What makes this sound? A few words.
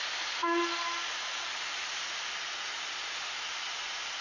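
steam locomotive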